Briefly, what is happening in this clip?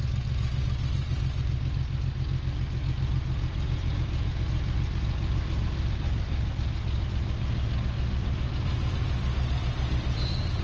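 Ferrari Dino 246 GT's V6 engine idling steadily.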